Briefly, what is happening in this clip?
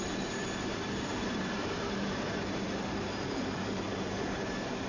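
E3 series shinkansen rolling slowly into the platform as it pulls in to stop, a steady rumble of wheels with a low hum underneath.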